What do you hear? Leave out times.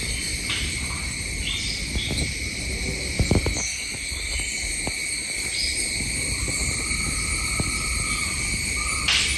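Cicadas singing in one steady, high, unbroken buzz.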